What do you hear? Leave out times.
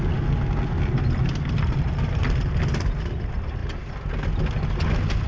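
Engine of a moving vehicle running steadily with a deep rumble, mixed with frequent knocks and rattles from the ride.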